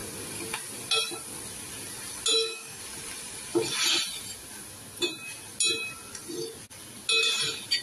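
A metal spoon stirring and scraping diced vegetables and ragi flour around a metal uruli, clinking against the pot every second or two while the mixture is sautéed.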